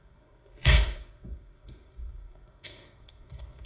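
A single sharp computer-keyboard key press about a second in, then a faint click near the three-second mark, against near silence.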